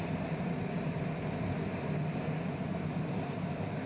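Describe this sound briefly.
MRT metro train running on elevated track, heard from inside the car: a steady rumble of wheels on rail.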